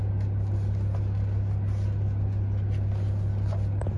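A steady low electrical hum, with faint paper rustling from a picture book's pages being turned and a couple of soft ticks about four seconds in.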